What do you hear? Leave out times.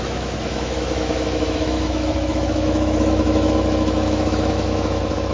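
MotoGP race bike engine running on a paddock stand.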